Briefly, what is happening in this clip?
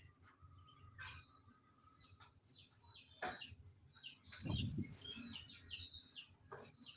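Chestnut-capped thrush (anis kembang) singing.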